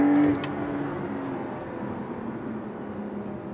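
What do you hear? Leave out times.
Stock exhaust of a 2025 Porsche 911 Targa 4 GTS's flat-six, heard from inside the cabin in Sport Plus mode.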